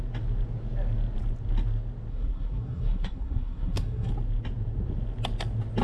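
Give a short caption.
Bicycle ride recorded on a bike-mounted GoPro: a steady low rumble of wind and road vibration, with scattered clicks and rattles as the bike rolls over bumps in the pavement.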